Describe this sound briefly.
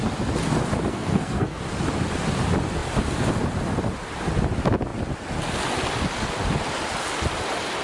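Wind buffeting the microphone over the steady rush of ocean waves.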